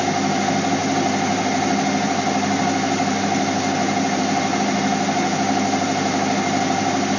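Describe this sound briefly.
Hotpoint NSWM 843C washing machine's inverter motor and drum running through its wash cycle with a full load, a steady machine hum with several constant tones that does not pause or change.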